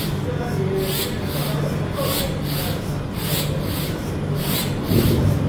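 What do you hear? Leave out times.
Small Arduino painting robot's geared drive motors humming as it crawls across a tile floor.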